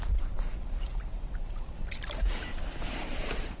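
Water splashing at the side of an inflatable boat as a hooked smallmouth bass is fought alongside to be landed by hand, over a steady low rumble, with a couple of dull thumps. The splashing is strongest in the second half.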